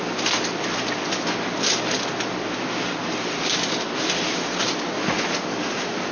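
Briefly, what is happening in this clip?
Handling noises: parchment paper rustling and a few light, sharp clicks as gloved hands work at a metal dish, over a steady low hiss.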